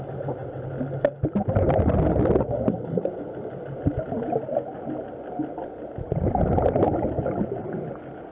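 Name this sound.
scuba bubbles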